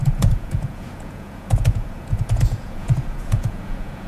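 Computer keyboard keystrokes: a quick run of key presses, a pause of about a second, then more keystrokes, as a password is typed at a terminal prompt.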